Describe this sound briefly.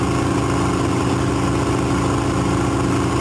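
Powerboat engine running steadily at speed, heard from aboard, with a constant drone over the rush of the wake.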